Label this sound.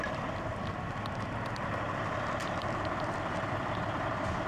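vehicle traffic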